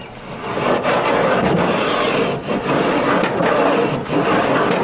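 A new wooden grill-scraper paddle scraped hard back and forth over hot grill grates: a rough, loud rasping, stroke after stroke about once a second, starting about a second in. The wood is wearing and charring into grooves that fit the grate bars.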